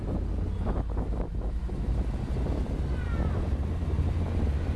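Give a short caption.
Eurobahn Alstom Coradia LINT 41 diesel multiple unit pulling away, its diesel engine running with a steady low rumble.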